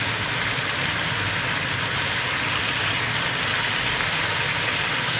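Desi chicken pieces in onion, tomato and spice masala sizzling in oil in a cooking pot during the bhuna (frying) stage, a steady, even frying hiss.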